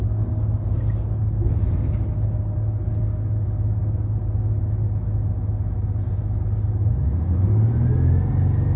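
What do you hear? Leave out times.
A 1975 AM General bus is running, heard from on board.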